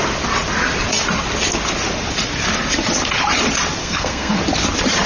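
Cattle eating green fodder stalks from a water-filled concrete trough: irregular crunching and crackling clicks of chewing and wet stalks, several a second.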